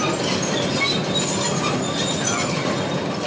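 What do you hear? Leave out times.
Crawler bulldozer running its tracks over motorcycles and a car, crushing them: metal crunching with many short high squeals over the dozer's steady running noise.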